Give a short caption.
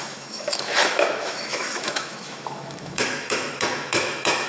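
A steel motorcycle saddlebag mount being worked in a bench vise with copper jaws: scraping and clicking of metal.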